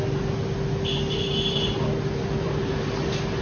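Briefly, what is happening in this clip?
Steady street ambience: low traffic rumble under a constant mechanical hum.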